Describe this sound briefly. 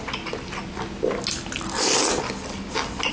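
Close-up eating sounds: chewing and mouth noises of a man eating spicy chicken noodles with meatballs. There are many short sounds.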